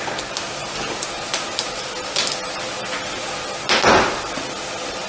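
Small clicks and taps of a hand tool working at the chainplate slot on the fibreglass deck, then one loud sharp clack about four seconds in, followed by a short ringing decay.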